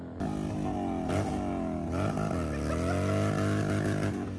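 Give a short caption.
Cruiser motorcycle engine revving hard during a rear-tyre burnout, its pitch climbing and falling in long sweeps.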